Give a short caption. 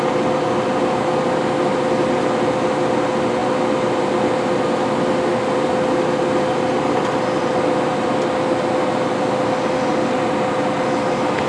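Electric arc welding a steel ear onto a bearing carrier, with the welder running as a steady hum holding one even tone.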